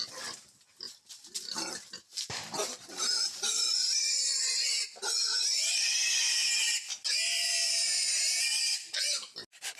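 A young pig grunting, then squealing loudly and shrilly in long, sustained cries as it is grabbed and held down by hand. The squeals break off briefly twice and stop about a second before the end.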